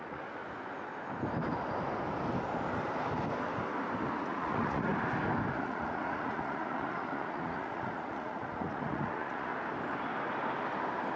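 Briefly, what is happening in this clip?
Steady distant traffic and rail noise that grows slowly louder.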